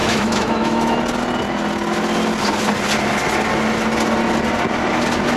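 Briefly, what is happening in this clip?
In-cabin sound of a Subaru Impreza N9 Group N rally car's turbocharged flat-four engine being driven hard.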